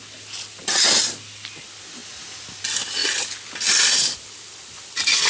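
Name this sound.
shovel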